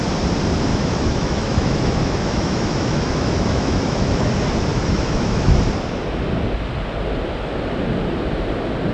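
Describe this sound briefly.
Sea surf washing onto a sandy beach, with wind buffeting the microphone as a steady low rumble.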